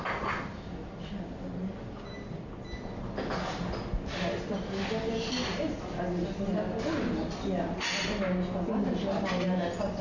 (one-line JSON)
{"title": "Gemünd, Schleiden, Deutschland - Stimmen und Geräusche in einem Cafe / Voices and sounds in a cafe", "date": "2014-02-22 16:30:00", "description": "Nach einer Wanderung über die Dreiborner Hochebene bei Kuchen und Kakao im Café in Gemünd.\nAfter a walk through the Dreiborner plateau with cake and cocoa in a café in Gemünd.", "latitude": "50.57", "longitude": "6.50", "timezone": "Europe/Berlin"}